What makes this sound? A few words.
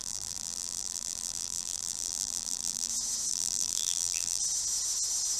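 cicada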